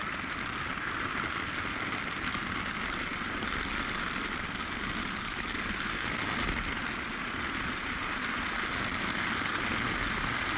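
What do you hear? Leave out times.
Battery-powered toy train running along its track, a steady whirring motor and wheel noise heard close up from a camera riding on the train.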